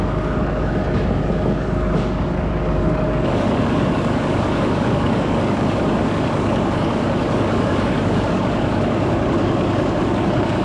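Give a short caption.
John Deere 7710 tractor's six-cylinder diesel running steadily, with water rushing into the Amazone UX 3200 sprayer's chemical induction hopper.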